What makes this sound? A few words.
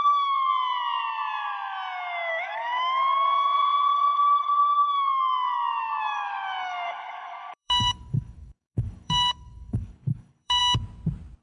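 siren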